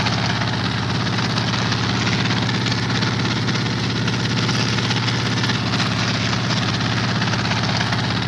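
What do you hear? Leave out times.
Steady engine and rotor drone of a hovering Sikorsky HO4S anti-submarine helicopter, a low hum with a wide rushing noise above it.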